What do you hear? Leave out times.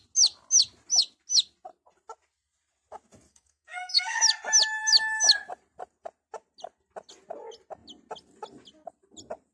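A chick peeps loudly in a quick run of about seven high, falling peeps.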